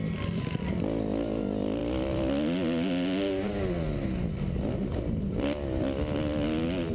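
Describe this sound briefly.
Motocross bike engine heard from a camera mounted on the bike, revving up and falling back over and over as the rider opens and closes the throttle and shifts through the gears around the dirt track.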